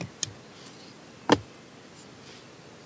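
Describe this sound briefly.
Knife whittling a wooden stick.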